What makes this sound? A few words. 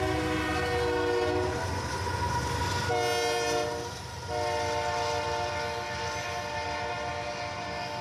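train horn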